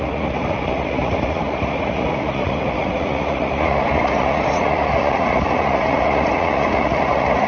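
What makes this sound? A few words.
frying pan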